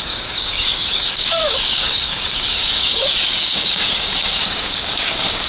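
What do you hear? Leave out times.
A puppy rummaging and burrowing through a pile of duvets, pillows and blankets, with continuous soft rustling of fabric and scattered scratches.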